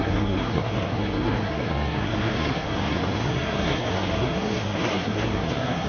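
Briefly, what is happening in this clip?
Steady busy city-street ambience: a constant rumble of traffic with the hum of a pedestrian crossing.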